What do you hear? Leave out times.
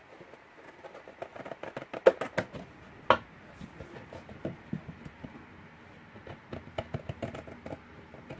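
Kraft cardstock being handled and cut at a craft table.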